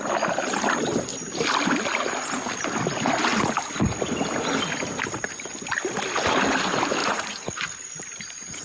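Irregular splashing and sloshing of shallow water, with scattered knocks and rustles, over a steady high-pitched tone.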